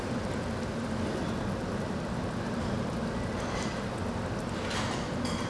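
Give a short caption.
Restaurant kitchen ambience: a steady mechanical hum.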